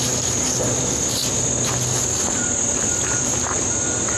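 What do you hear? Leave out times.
Steady, high-pitched chorus of insects droning without a break, with scattered soft knocks or steps over it.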